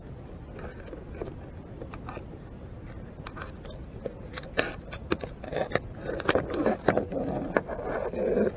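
Green shore crab's legs clicking and scraping against the underwater camera housing: scattered sharp clicks from about three and a half seconds in, building to a dense run of scrapes and knocks that stops about a second before the end, over a steady low underwater rumble.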